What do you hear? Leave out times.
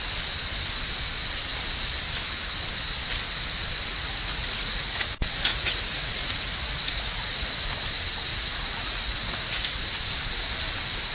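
Steady night-time insect chorus, a dense high-pitched trilling hum that carries on without a break.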